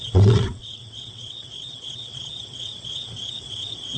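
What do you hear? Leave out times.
Young male lion roaring to call his missing brother: one long moaning roar falling in pitch.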